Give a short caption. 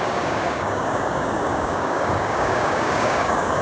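Sea surf breaking and washing over rocks on a rocky shore, a steady rushing noise.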